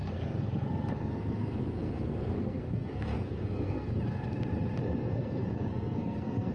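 Motorcycle running while being ridden, heard from on the bike as a steady, loud low noise.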